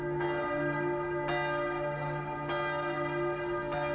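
Large tower bells ringing, a new strike about every 1.2 s, with the tones of several bells ringing on over each other.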